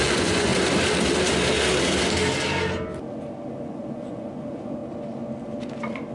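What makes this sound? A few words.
metal clinks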